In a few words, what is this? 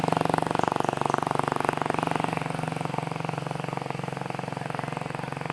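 engine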